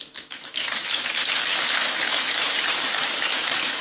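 Audience applauding. The clapping builds up within the first second and then holds steady.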